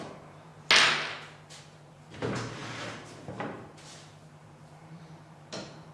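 Knocks and clunks of a screwdriver and hands against the wooden frame of a bentwood rocking chair as it is taken apart. One sharp, loud knock about half a second in, then a few softer knocks.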